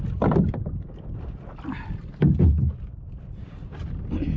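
Knocks and clunks of fishing gear being handled inside a small wooden fishing boat, two louder ones about half a second and two and a half seconds in, over a steady low rushing of water and wind.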